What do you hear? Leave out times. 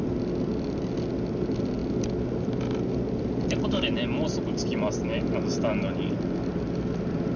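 Car engine and road noise heard from inside the cabin while driving, steady throughout, with the engine note shifting as the car changes speed.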